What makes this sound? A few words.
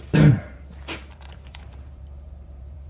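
knife parts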